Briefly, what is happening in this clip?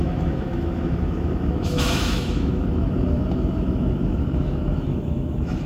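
School buses driving past with their engines running in a steady low rumble.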